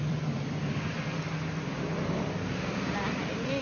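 A steady low mechanical hum over a wash of background noise, fading a little as it goes, with faint voices near the end.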